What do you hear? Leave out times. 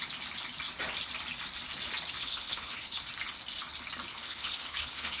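Chips frying in hot oil in a frying pan: a steady sizzle, with a few sharp clicks of metal tongs against the pan.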